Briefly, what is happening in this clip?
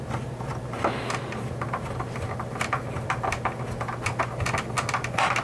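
Hand screwdriver turning screws into the plastic hull of a 1983 GI Joe Skystriker toy jet.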